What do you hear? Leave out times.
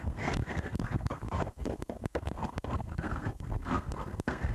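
Rough, crackling wind and road noise on the microphone of a moving vehicle, broken by many brief dropouts.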